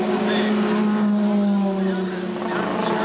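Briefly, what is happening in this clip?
Several racing car engines revving and passing on a wet track, their notes rising and falling as they change speed.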